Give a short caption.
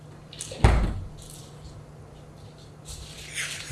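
Several sharp knocks and thuds.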